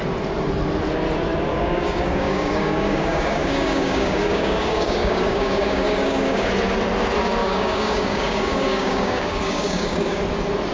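Formula Renault 2.0 single-seater race cars, with 2.0-litre four-cylinder engines, running at speed past the trackside. The engine notes of several cars overlap, their pitch rising and falling as they change speed through the corners.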